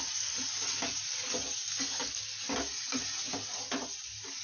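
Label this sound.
stirring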